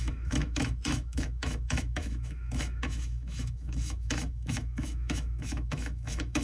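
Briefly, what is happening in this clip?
Plastic slip-joint nut on a sink drain tailpiece being unscrewed by hand, its threads giving an irregular run of small clicks and rubs.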